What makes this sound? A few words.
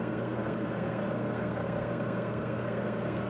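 room hum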